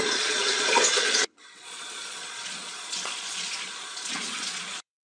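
Bathroom tap running into a sink, cutting off abruptly about one and a half seconds in. A quieter, steady rushing follows until a brief dropout near the end.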